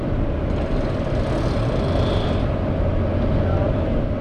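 Steady low engine hum running evenly, with a faint steady whine above it.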